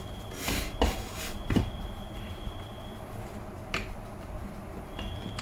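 Light plastic clicks and knocks as a small display monitor is handled and fitted onto its plastic mounting bracket, four or so sharp clicks spread over a few seconds.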